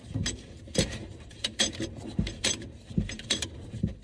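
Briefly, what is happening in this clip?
Irregular clicks, taps and rubbing as hands work the faucet's hoses and mounting nut under a kitchen sink.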